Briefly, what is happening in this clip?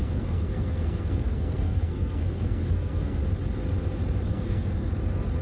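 Steady low roar of a jet airliner's engines and airflow heard inside the cabin during the descent, with a faint steady whine on top.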